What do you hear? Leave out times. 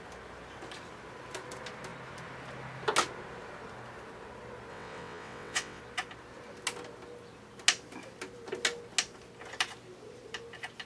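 Irregular small metallic clicks and taps of a screwdriver working the tight Phillips screws that hold the hard drive in a 1999 iMac G3.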